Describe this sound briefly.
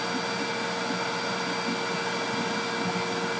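Vacuum cleaner running steadily.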